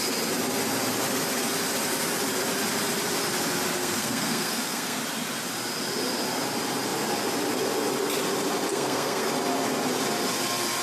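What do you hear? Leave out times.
Milnor continuous batch washer (tunnel washer) and the industrial laundry machinery around it running: a loud, steady mechanical din.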